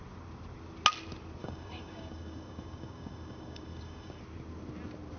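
Two sharp smacks of a softball, about a second and a half apart, the second the louder, over a steady outdoor background.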